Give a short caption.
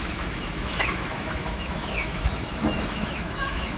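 Chickens: chicks peeping rapidly in short high falling notes, with a hen's lower clucking coming in at times.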